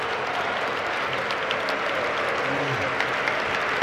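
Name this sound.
crowd applause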